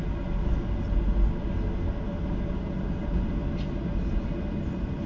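Cabin noise of a Boeing 737-800 taxiing: a steady low rumble from its CFM56-7B engines at idle and the wheels rolling over the taxiway, with a faint steady whine above it.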